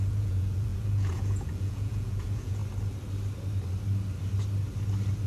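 A steady low hum with a droning pitch throughout, with a few faint taps and scrapes as a cardboard box is picked up and handled.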